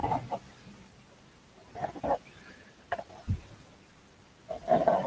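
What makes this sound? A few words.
palette knife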